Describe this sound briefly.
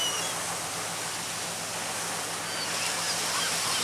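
Churning wake water and wind rushing past a moving fishing boat, over a steady low hum of the boat's engine.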